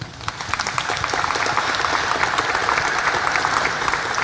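Audience applauding, a dense patter of many hands clapping that builds over the first second and tapers off near the end.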